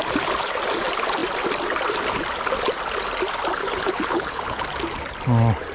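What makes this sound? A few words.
river water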